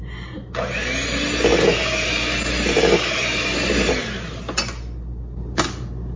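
Electric hand mixer whirring in a bowl of cake batter. It starts under a second in and cuts off about four and a half seconds in, followed by a couple of sharp clicks.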